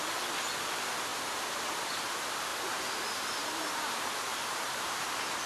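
Steady outdoor park ambience: an even background hiss, with faint distant voices and a few faint high chirps.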